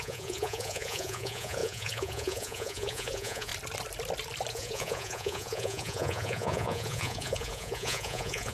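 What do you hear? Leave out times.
Water trickling steadily, with scattered sharp clicks of a knife cutting through a cauliflower.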